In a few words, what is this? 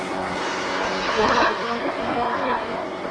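surf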